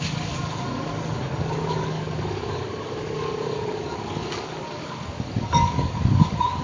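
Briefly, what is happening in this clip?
Kite hummer (sendaren) on a large flying kite, droning at one steady pitch that swells and fades as the wind pulls on the kite.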